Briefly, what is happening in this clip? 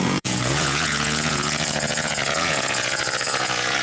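Trail motorcycle engines revving on a steep dirt hill climb, rising and falling in pitch as the riders work the throttle.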